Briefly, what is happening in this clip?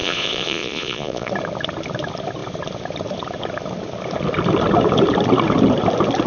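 Scuba diver breathing through a regulator, heard underwater.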